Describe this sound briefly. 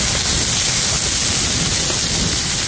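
Beef steak frying on a hot round griddle plate: a steady sizzle.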